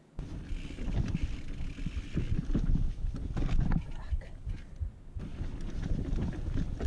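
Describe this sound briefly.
Mountain bike being ridden along a trail, heard from a camera on the bike or rider: wind buffeting the microphone over a low rumble, with knocks and rattles from the bike.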